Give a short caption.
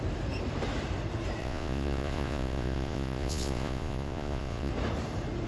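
CSX freight train rolling past at speed: a steady heavy rumble of rail cars with a running patter of wheel clicks over the rail joints.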